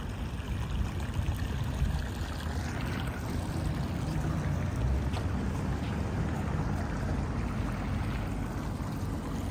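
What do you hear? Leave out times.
City street ambience: steady traffic noise.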